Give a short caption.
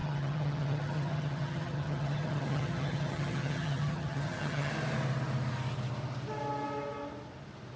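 WDP4B diesel-electric locomotive, with a two-stroke EMD 710 V16 engine, running under load as it approaches, a steady low drone.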